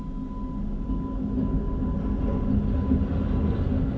tram sounds from inside hotel, Riga, Latvia - tram sounds from inside hotel
tram sounds from inside hotel at 5am